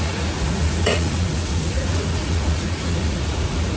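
Dosa batter sizzling on a hot cast iron tawa as it is poured and spread with a ladle, with one sharp clink about a second in.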